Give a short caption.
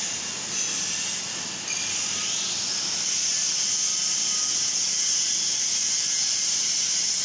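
MIG wire-feed welding on steel beams.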